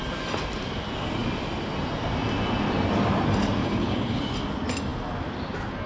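Rumble of street traffic, growing louder toward the middle, then easing off, with a few faint clicks.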